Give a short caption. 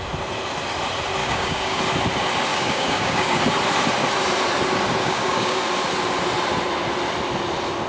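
JR Freight EF210 electric locomotive hauling a container freight train on approach.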